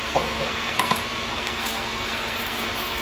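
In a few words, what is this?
circuit board handling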